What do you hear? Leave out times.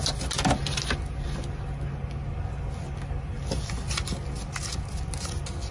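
Sheets of craft paper being handled and arranged by hand: rustling and sliding, with scattered light taps and clicks.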